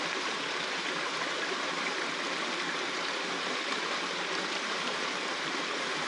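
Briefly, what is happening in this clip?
Creek water flowing steadily, an even rushing hiss.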